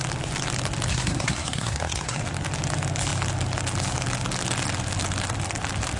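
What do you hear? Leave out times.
Steady rain with a vehicle engine humming underneath.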